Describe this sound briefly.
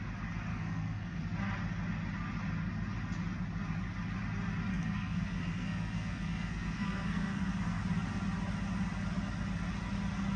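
Compact tractor engines running steadily while a tractor pulls a bush hog (rotary cutter) through brush and tall grass.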